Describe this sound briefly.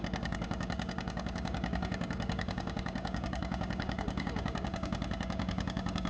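Antique John Deere two-cylinder tractor engine running hard under load as it drags a weight-transfer sled, a steady rapid pulse of exhaust beats.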